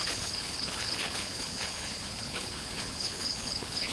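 Insects chirping in a high, pulsing trill that goes on throughout, with faint scattered clicks over a steady outdoor hiss.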